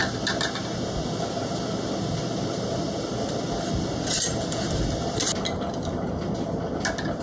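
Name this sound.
glass jars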